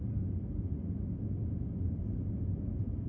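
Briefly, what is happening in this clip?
Cabin noise of an Airbus A321neo over the wing during takeoff and initial climb: the steady, loud low rumble of its Pratt & Whitney geared turbofan engines at high thrust, mixed with airflow noise.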